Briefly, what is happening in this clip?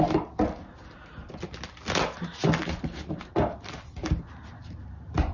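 A deck of tarot cards being shuffled by hand: irregular soft clacks and taps of the cards.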